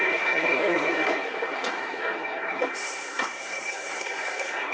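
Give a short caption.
Diesel commuter train passing close by, its wheels clacking over the rail joints under a steady high squeal.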